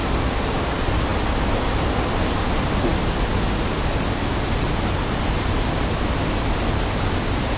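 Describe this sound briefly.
A flock of cedar waxwings giving faint, thin, high-pitched calls.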